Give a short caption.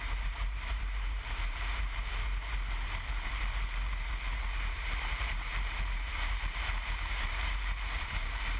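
BMW 1200 GS motorcycle cruising at road speed, heard from a helmet camera: steady wind rush over the microphone with the engine and road noise underneath.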